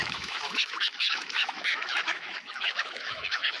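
Mute swans feeding at the water's surface: a run of short, noisy splashes and bill snaps, several a second, as they dabble and grab at bread.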